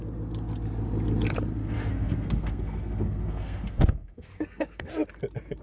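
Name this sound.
car engine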